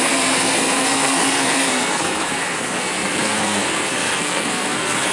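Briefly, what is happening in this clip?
Vehicle engine running under steady road and wind rush while driving. Its note climbs slowly in pitch as it accelerates.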